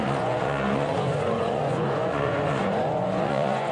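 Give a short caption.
Rock bouncer buggy's engine revving hard and unevenly, its pitch swinging up and down again and again as the buggy works its way over rocks.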